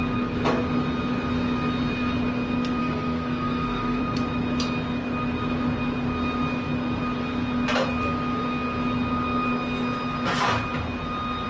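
Steady hum of the Pit Boss Pro Series vertical pellet smoker's fan running, with a few knocks as the racks and door are handled, the loudest near the end as the door is shut.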